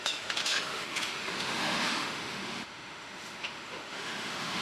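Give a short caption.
Metal ladle clinking and scraping against a steel wok on a gas burner, with oil sizzling in the pan.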